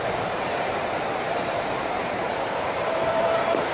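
Steady murmur of a ballpark crowd. Near the end, a single sharp pop as a pitched baseball smacks into the catcher's mitt for a strike.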